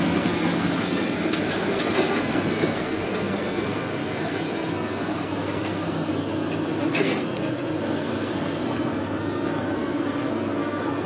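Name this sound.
truck engine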